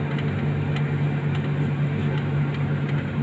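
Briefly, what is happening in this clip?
Mercedes-Benz OF 1623 RF front-engined bus cruising at steady speed, heard inside the cabin: a steady low engine hum over road and tyre noise.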